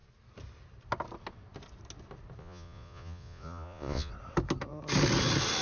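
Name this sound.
power driver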